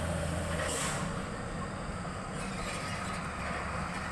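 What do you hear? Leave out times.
Loaded dump truck's diesel engine running steadily at low revs.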